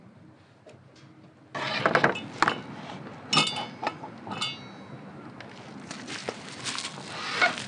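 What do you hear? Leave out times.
Metal clicks and clinks of a folding gas camping stove being handled: its steel legs and pot supports are swung open and snap into place, and the stove is set down on a wooden board.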